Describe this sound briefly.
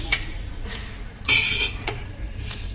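A metal spatula scraping across a flat metal griddle (tava), pushing dry-roasted grated coconut, onion and whole spices onto a plate. A few light clicks come first.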